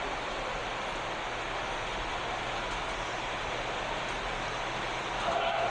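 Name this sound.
room noise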